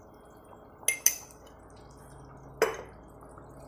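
Chicken curry gravy simmering in a pan, a low steady bubbling broken by a few sharp pops: two about a second in and a louder one near three seconds.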